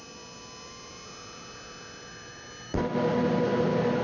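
An ultrasonic plastic welder (20 kHz, diamond-knurl horn) running against a plastic strap, giving a steady high-pitched whine made of several fixed tones. The whine stops with a sharp click about three seconds in, and a lower steady hum follows as the machine holds after the weld.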